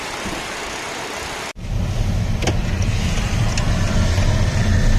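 A faint, steady hiss for about two seconds, then an abrupt cut to the inside of a moving car: low road and engine rumble from the cabin while driving, with a few light clicks.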